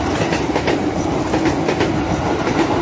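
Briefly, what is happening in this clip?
Electric commuter trains passing over a level crossing, wheels clacking on the rails.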